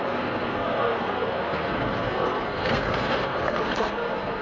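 Steady road and tyre noise heard from inside a car driving on a wet road in the rain, with a few short ticks near the end.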